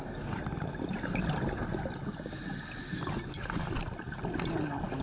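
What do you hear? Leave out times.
Water rushing and gurgling around an underwater camera moving over a riverbed, a steady low noise with scattered small clicks and knocks.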